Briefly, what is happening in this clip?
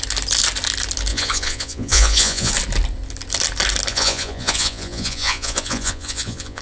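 Foil wrapper of a baseball card pack crinkling and tearing as it is ripped open by hand, a run of irregular crackles and short rips.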